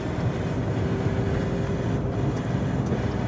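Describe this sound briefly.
Volvo FH 440 plow truck's 13-litre six-cylinder diesel engine running steadily, heard inside the cab as it drives and plows, with continuous low road and plow noise.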